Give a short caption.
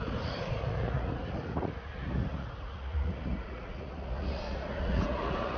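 Steady rumble of highway traffic passing close by, swelling as vehicles go past, with wind buffeting the microphone.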